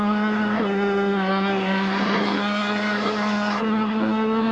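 Skima 4 hovercraft's engine and ducted fan running at a steady speed: a constant engine note over a rush of air, with a slight shift in tone a little under four seconds in.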